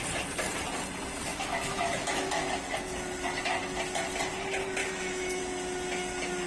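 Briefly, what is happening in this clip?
ChME3 shunting diesel locomotive's engine droning steadily as its train of empty flat wagons rolls slowly past, with irregular clicking and clanking from the wagons' wheels and couplings on the rails.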